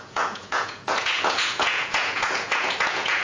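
Audience applause: sharp hand claps close to the microphone, several a second, starting suddenly and running on steadily.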